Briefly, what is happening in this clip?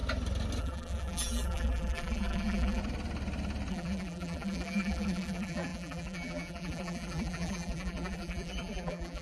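Ford 3600 Turbo tractor's three-cylinder diesel engine running steadily as it pulls a trolley loaded with soil.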